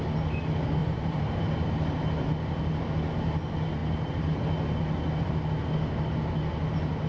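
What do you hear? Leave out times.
City bus diesel engine and drivetrain running as the bus drives, heard inside the passenger cabin: a steady low drone.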